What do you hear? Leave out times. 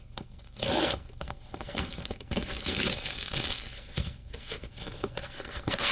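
A sealed Mosaic Basketball blaster box being torn open.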